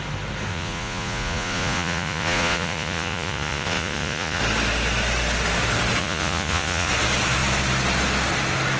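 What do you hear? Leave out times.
Heavy trucks hauling sugarcane driving past one after another, engines running and tyres rushing on the road.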